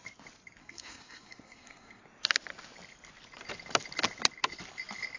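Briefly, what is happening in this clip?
Scattered sharp pops and crackles from a wood campfire, with rustling of a heavy sheepskin coat as a man lies down in it on the grass.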